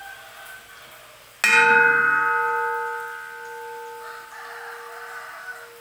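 Bell-metal (vellottu) uruli, a wide bronze vessel, struck once about one and a half seconds in to test its ring. It gives a sharp clang, then rings on with several steady tones that fade slowly, the lowest one lingering longest.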